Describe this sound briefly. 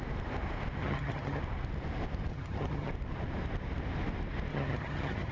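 Steady rush of wind buffeting the microphone on a motorcycle riding at road speed, over engine and road noise.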